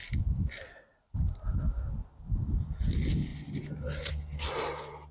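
A rock climber's hard breathing and grunts while straining on a steep overhang, broken by a couple of sharp clicks, over a low rumble.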